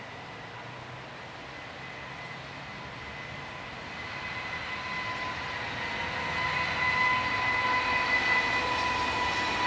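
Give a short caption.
JR Freight train hauled by an EF210 electric locomotive passing close by.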